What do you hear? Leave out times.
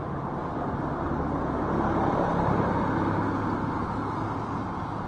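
A car driving past on a wet road.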